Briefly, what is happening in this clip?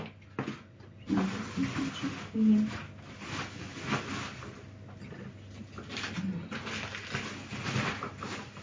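Stacked plastic egg trays handled and knocked together, giving sharp clicks and crackles.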